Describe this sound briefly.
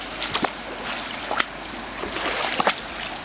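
Shallow river water rushing steadily over stones in a small riffle.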